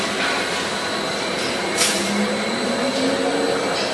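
Automatic tray-wrapping packaging machine running steadily, with a sharp click about two seconds in followed by a motor hum that rises slightly in pitch for over a second as the aluminium tray is moved through.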